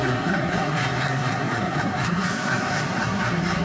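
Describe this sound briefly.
Diesel goods locomotive running as it passes.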